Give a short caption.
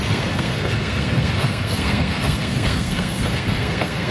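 Freight train wagons rolling past, wheels clattering over rail joints.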